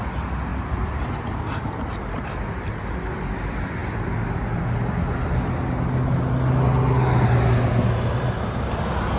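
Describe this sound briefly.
A motor vehicle going by.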